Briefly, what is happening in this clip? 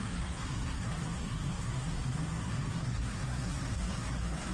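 Road traffic: cars and a coach driving past, a steady low rumble of engines and tyres.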